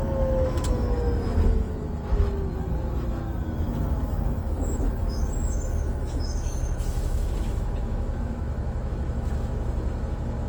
Sound effects > Vehicles
2007 New Flyer D40LFR Transit Bus #2 (MiWay 0735)
I recorded the engine and transmission sounds when riding the Mississauga Transit/MiWay buses. This is a recording of a 2007 New Flyer D40LFR transit bus, equipped with a Cummins ISL I6 diesel engine and Voith D864.5 4-speed automatic transmission. This bus was retired from service in 2025.
2007, bus, cummins, d40, d40lf, d40lfr, driving, engine, flyer, isl, mississauga, miway, new, public, ride, transit, transmission, transportation, truck, voith